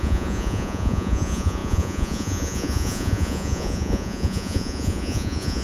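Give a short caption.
Amtrak Silver Meteor diesel passenger train with a steady low rumble.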